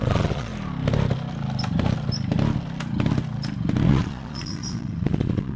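Trials motorcycle engine blipped hard and repeatedly for wheelies, its pitch rising and falling several times in a row, with short knocks between the revs.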